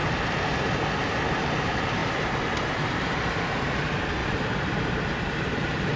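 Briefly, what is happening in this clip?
Steady road noise of a moving car heard from inside the cabin: tyre and engine rumble with wind, at an even level.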